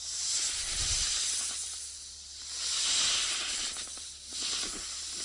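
Snake hissing: long, breathy hisses that swell and ebb in several waves, starting after a brief silence.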